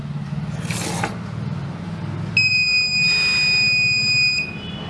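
Piezo buzzer on an Arduino gas-sensor air-quality monitor sounding one steady, high-pitched beep for about two seconds, starting about two seconds in: the alarm for a critical gas level.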